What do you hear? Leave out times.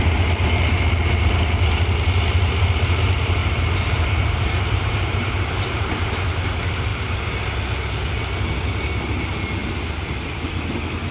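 Diesel locomotive engine running with a steady low drone while passenger coaches roll slowly along the track.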